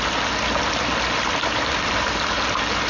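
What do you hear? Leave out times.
Small fish deep-frying in hot oil in an electric deep fryer: a steady, even sizzle of bubbling oil, with a couple of sharp pops.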